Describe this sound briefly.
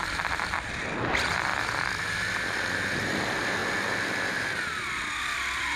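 Electric motors and propellers of a WLtoys V262 quadcopter, heard from its onboard camera. A steady whine whose pitch keeps rising and falling as the throttle changes.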